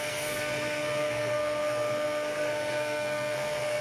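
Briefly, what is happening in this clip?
CNC router spindle running steadily as it carves wood: a continuous machine whine made of several fixed tones over a noisy hiss, with some tones dropping out and returning.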